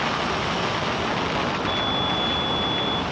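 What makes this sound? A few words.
jet engine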